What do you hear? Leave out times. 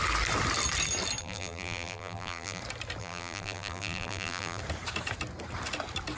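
Spinning reel's gears and drag ticking as a hooked salmon is played on the rod, with a few louder handling knocks.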